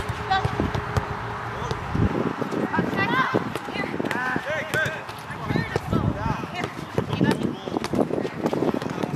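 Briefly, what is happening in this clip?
Soccer balls being kicked and passed on artificial turf, with repeated sharp thuds of ball contact. Players' running footsteps and voices calling across the field can be heard alongside.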